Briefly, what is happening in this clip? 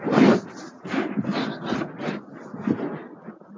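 Rustling and handling noise close to the microphone as scooter parts are handled.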